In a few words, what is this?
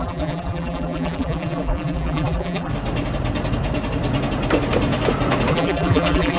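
steam locomotive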